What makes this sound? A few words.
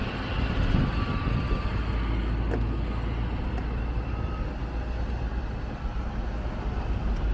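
road traffic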